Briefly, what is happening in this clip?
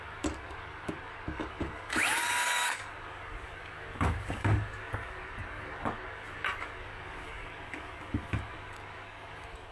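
Bosch GSB 120-LI cordless drill/driver backing screws out of the plastic base of an electric sauna steamer, in several short runs of its motor.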